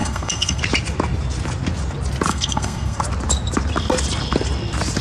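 Tennis rally on a hard court: sharp pops of the ball coming off the racquets and bouncing on the court, one or two a second, the loudest just after the start and about three and a half seconds in.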